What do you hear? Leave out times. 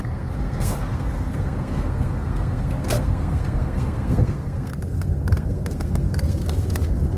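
Moving car heard from inside the cabin: a steady low rumble of engine and road.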